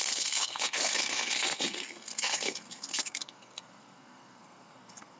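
Wrapper of a hockey trading card pack being torn open and crinkled in the hands: a dense run of crinkling and tearing for about four seconds, then quiet with a few faint clicks.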